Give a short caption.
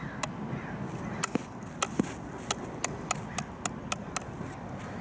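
Hard field hockey ball bouncing again and again on the flat face of a field hockey stick.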